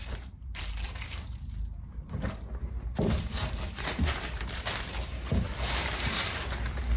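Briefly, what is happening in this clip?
Crisp packets and baking paper rustling and crinkling as they are handled and pressed with an iron, broken by a few sharp knocks.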